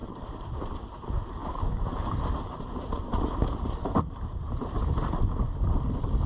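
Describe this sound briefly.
Mountain bike descending a dirt and rock trail at speed: wind buffeting the camera microphone over the tyres rolling on the ground, with rattles and knocks from the bike over bumps.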